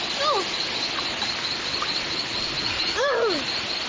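Shallow forest stream running, with a thin, steady high-pitched drone in the background. Two short vocal exclamations break in, a brief one about half a second in and a louder one near the end.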